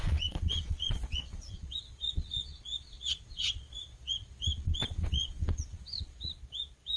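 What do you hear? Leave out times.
Baby quail chick peeping while it is held in the jaws of a milk snake.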